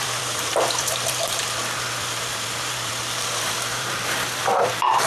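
Electric skillet simmering a cheese-and-water sauce with a steady hiss, as canned green chilies are scraped out of the can and spooned in, giving a few soft plops and scrapes, with a louder cluster of scraping near the end.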